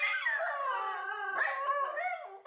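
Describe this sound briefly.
Tibetan Terrier howling.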